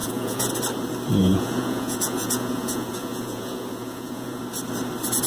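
Felt-tip Sharpie marker writing on paper: a few clusters of short, faint marker strokes as figures are written out. A brief hum of a voice comes about a second in.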